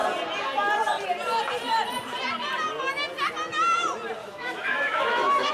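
Overlapping shouts and chatter from many voices: spectators on the touchline and players calling out during play.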